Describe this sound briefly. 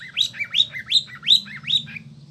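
Lutino cockatiel calling: a sharp chirp.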